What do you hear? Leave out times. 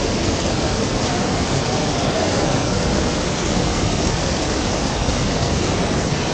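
Steady rushing noise of a waterfall and the river below it.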